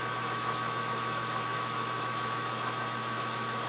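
Small metal lathe running steadily, a constant hum with a thin steady whine, as a flat file is held against the spinning aluminum workpiece.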